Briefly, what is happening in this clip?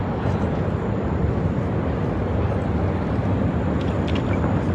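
Steady low rumble of outdoor city ambience.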